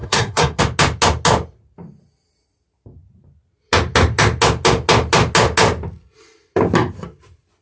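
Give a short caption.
Ball-peen hammer peening copper rivets on a wooden dory's planking.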